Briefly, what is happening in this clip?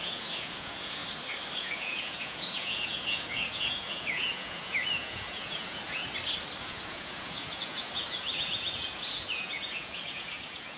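Several birds singing and calling in quick trills and chirps over a steady outdoor hiss.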